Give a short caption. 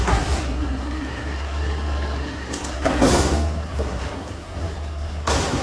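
Front-loader garbage truck's engine running under load as its hydraulic forks lift a dumpster up over the cab, with about five short, loud bursts of noise from the truck and dumpster along the way.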